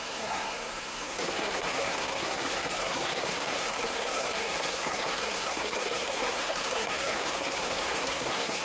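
Water running into an open-air hot-spring pool: a steady rushing trickle that gets louder about one and a half seconds in.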